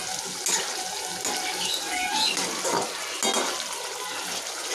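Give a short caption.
Flat spatula scraping and clicking against a metal kadai as fish pieces in a thick mustard-poppy seed gravy are turned, over a low steady sizzle of the curry simmering on turned-down gas.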